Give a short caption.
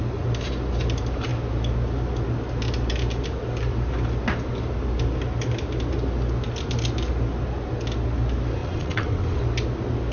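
Scattered light clicks and taps of fingers and tweezers handling a small plastic projector assembly inside an opened clock.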